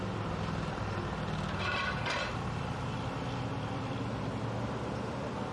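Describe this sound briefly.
Street traffic.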